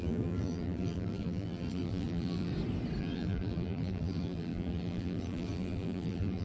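Outdoor dawn ambience: a steady low rumble with birds chirping and calling throughout, including a rising-then-falling call near the end.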